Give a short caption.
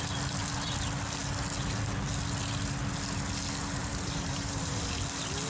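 Water from a garden hose spray nozzle hissing steadily as it waters plant pots, with a steady low hum running beneath it.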